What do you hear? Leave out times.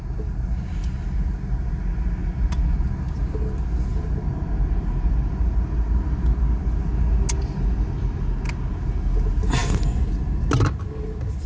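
Car engine idling, heard from inside the cabin with the window open: a steady low rumble. A few scattered clicks.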